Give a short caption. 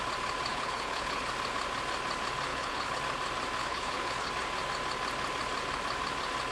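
Heavy-equipment diesel engines, an excavator and a Mack dump truck, running steadily with a steady high whine over them.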